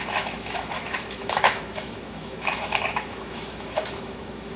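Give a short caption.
Irregular clicks and taps of a plastic toddler snack cup being handled and knocked on a tile floor.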